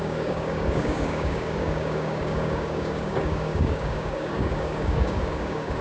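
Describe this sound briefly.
1960s Emerson Electric 20-inch reversible box fan running on low speed: a steady motor hum under the rush of air from its blades, with uneven low buffeting of air on the microphone.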